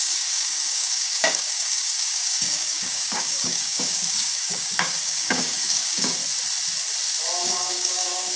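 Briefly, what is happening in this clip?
Diced bell peppers and onion sizzling in a frying pan while being stirred, with a steady hiss and the spatula knocking and scraping against the pan now and then.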